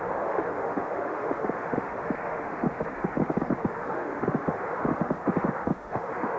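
Battle gunfire on a film soundtrack: a dense, rapid crackle of shots over a steady noise, thickest about two to five seconds in. The sound is dull and muffled, as from an old tape copy.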